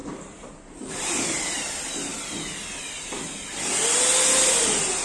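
Electric air blower running and forcing air through a hose into an inflatable boat. It starts about a second in as a steady rush of air, then grows louder with a motor pitch that rises and falls near the end.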